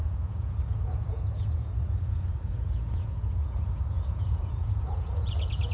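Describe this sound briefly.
Rural village ambience.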